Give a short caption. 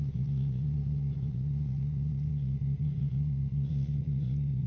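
Yamaha Tracer motorcycle engine.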